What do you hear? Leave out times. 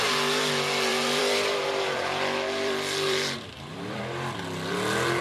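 Open-header mud truck engine at full throttle, its revs held high.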